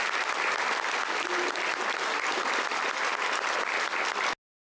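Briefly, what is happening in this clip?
Audience applauding, many hands clapping densely and steadily.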